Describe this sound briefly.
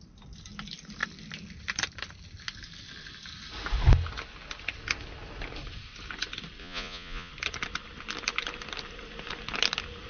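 Plastic hot pot seasoning packet crinkling and tearing as it is opened and handled.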